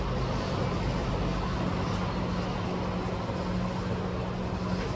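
Steady low mechanical hum under a constant wash of outdoor noise, from the cruise ship's machinery as heard on its open deck.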